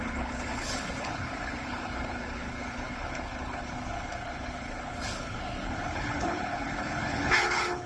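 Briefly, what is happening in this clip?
Mack MRU front-loader garbage truck's diesel engine running at raised revs while the Heil hydraulics work the arms and packer, with a steady hum.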